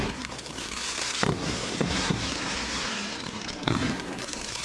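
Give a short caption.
Aerial fireworks display.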